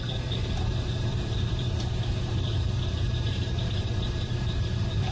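Steady low hum of running machinery, with a faint even hiss above it.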